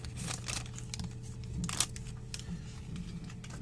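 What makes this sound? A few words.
card pack wrapper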